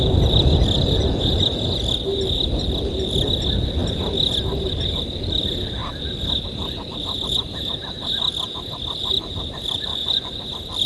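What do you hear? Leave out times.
Night chorus of frogs and insects: a steady high trill with rapid, evenly pulsed calls lower down.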